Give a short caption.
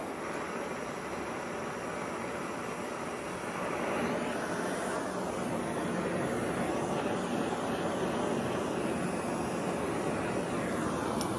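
Oxy-acetylene torch hissing steadily while it heats steel to melt in solder.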